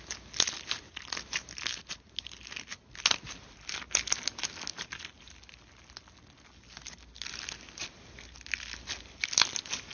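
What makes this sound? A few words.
slime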